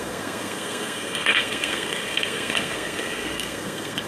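E-liquid crackling and popping on the hot coil of a dripping atomizer on a mechanical mod during a drag. A faint hiss carries a scatter of sharp pops, the loudest about one and a half seconds in.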